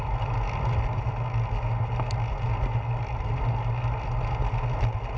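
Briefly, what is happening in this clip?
Steady rush of wind and road rumble on a handlebar-mounted GoPro while a bicycle rolls along a paved path, with an occasional sharp click.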